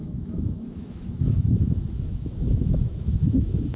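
Wind buffeting the camera microphone, a low rumble that swells and fades in gusts. A single sharp click just before the end.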